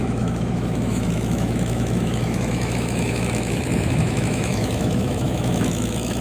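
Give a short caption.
Diesel engines of a Mahindra tractor and a JCB 3DX backhoe loader running steadily.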